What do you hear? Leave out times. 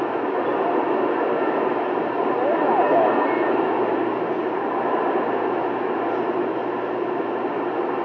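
CB radio receiver giving steady band static on an open channel. Faint, garbled distant signals warble now and then under the hiss.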